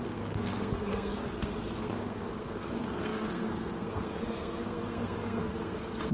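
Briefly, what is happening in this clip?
Steady, soft hum of many honeybees crawling and flying around a comb lifted from an open top bar hive.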